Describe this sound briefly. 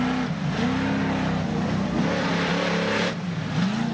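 Lifted mud truck's engine revving hard and dropping back over and over.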